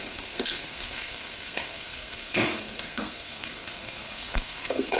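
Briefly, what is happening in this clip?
Sliced mushrooms, dusted with flour, sizzling in a stainless steel frying pan as a metal spoon stirs them. A few sharp clicks of the spoon against the pan.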